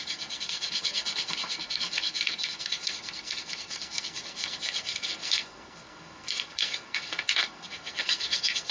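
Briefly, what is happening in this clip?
Abrasive side of a polishing stick rubbed rapidly back and forth over the plastic wing root of a model aircraft kit, flattening off dried glue marks.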